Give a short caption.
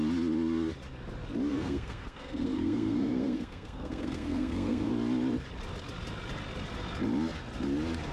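Dirt bike engine revving up and down as the rider opens and closes the throttle, its pitch repeatedly climbing and dropping.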